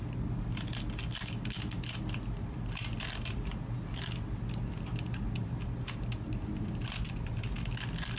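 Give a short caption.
Square-1 puzzle being turned quickly by hand.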